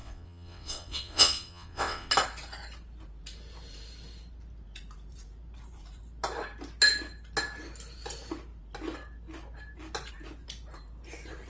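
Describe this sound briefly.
Metal chopsticks and spoons tapping and clinking against ceramic bowls and plates while eating, in scattered irregular clicks, some ringing briefly.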